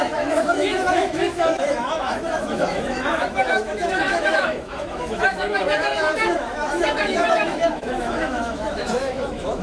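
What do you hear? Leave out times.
Dense crowd chatter: many voices talking and calling over one another at close range, continuously.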